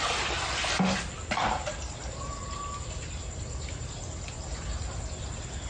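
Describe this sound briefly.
Water poured from a plastic dipper into a metal basin of leafy greens, splashing in two spells.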